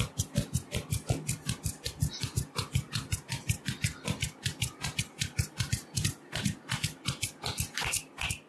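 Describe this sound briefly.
Hair cracking during an Indian head massage.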